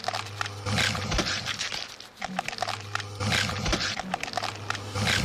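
An animal-like growl from a creature, in about three rough stretches with short gaps.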